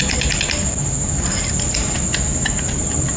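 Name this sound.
plastic parts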